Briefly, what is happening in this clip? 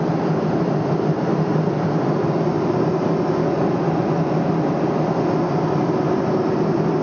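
Steady in-flight cabin noise of an airliner heard inside its lavatory: the constant low rumble and rush of the engines and airflow.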